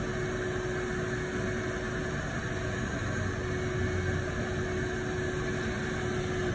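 A small electric blower motor running with a steady whir and a hum. The hum slides down in pitch near the end as the motor is switched off and winds down.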